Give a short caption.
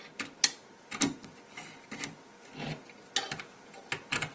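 Irregular small clicks, taps and scrapes of a screwdriver working the metal screw terminals of a Mean Well LRS-100-24 switching power supply while power-cord wires are fastened into its L and N terminals.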